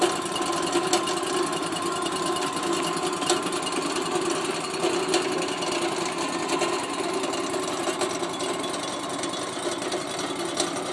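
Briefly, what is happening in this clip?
Sawmill running steadily while sawing a log: a constant mechanical noise with a steady hum, and a few sharp clicks scattered through.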